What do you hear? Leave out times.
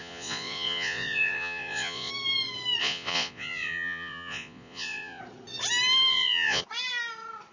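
Domestic cats meowing over and over: a string of short and drawn-out meows from several different cats, some bending up and down in pitch.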